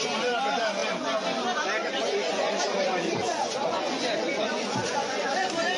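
Busy market chatter: many voices of vendors and shoppers talking over one another at once, steady throughout.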